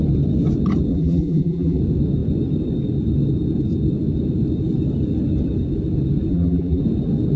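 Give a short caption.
Car driving on a city road: a steady low rumble of engine and tyres.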